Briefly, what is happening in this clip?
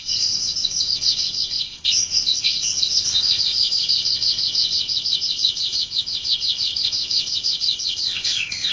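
Caged lark singing continuously.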